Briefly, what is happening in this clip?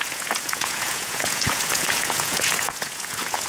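Steady rain.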